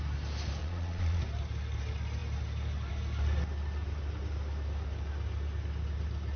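A small stationary engine running steadily with a low hum, driving a belt-driven sheet-metal drum machine. A few light knocks and clicks sound over it.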